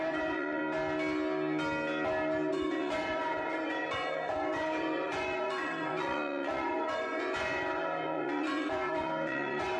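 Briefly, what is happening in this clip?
Plenum of the five swinging church bells of a 16-bell carillon, heard at close range inside the belfry: strokes from several bells overlap continuously in an unsynchronised jumble over a sustained ringing hum.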